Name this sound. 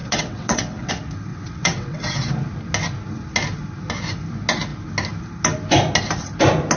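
frying pan stirring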